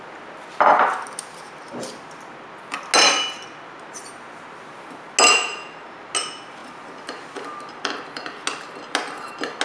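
Metal spoons clinking against ceramic bowls of citrus juice. A few louder clinks that ring as the spoons are set into the bowls, then quicker light taps as a spoon stirs the juice.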